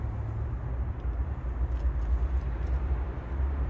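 Wind buffeting the microphone, a steady uneven low rumble. There is a sharp click right at the start and a few faint ticks as the clutch cable is seated in the new lever.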